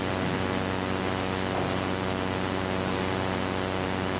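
Steady hiss with a low, even hum underneath: background noise of the room's sound system or recording chain, unchanging throughout.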